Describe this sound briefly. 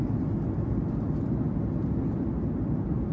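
Steady cabin noise of a Boeing 737-8 MAX airliner in cruise: an even, low rumble of its CFM LEAP-1B jet engines and the airflow past the fuselage.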